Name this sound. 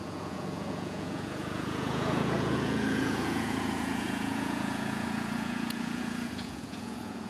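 vehicle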